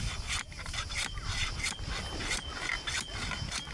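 Beach umbrella sand anchor being driven into a gravelly beach with its built-in hammer: six sharp knocks about two-thirds of a second apart, with stones grating around the shaft. A rock under the surface is keeping it from going all the way down.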